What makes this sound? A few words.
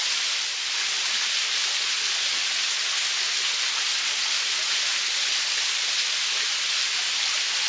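waterfall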